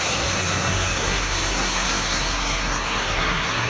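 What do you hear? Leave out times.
A diesel tipper lorry approaching and driving past on a wet road.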